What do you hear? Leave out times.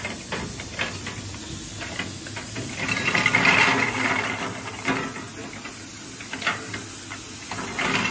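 Inclined cleated belt elevator lifting empty plastic flat bottles out of a stainless steel hopper: steady machine running noise with a hiss, and plastic bottles clattering against each other and the steel as they tumble.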